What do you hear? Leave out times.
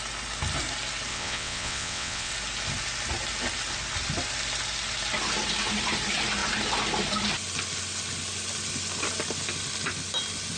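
Shrimp frying and sizzling in a nonstick frying pan as they are stir-fried with a spatula.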